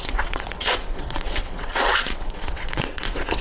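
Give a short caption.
Close-up eating sounds of whole shell-on prawns being bitten and chewed, with many small, irregular crunches and clicks of shell.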